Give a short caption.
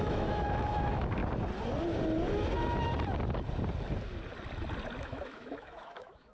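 Traxxas M41 RC speedboat's electric motor whining as the boat pulls away and runs at speed over the water, its pitch climbing and falling with the throttle over the rush of water off the hull.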